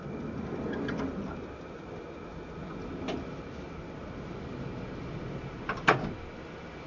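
Renault Master van's sliding side door rolling open, a rumbling slide lasting about a second, followed by a click a couple of seconds later. Later comes a sharp knock, the loudest sound, and a duller thump near the end.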